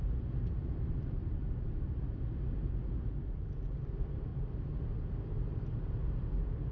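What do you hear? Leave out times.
Steady low rumble of a car's tyres and engine heard inside the cabin while driving at road speed, with a few faint clicks.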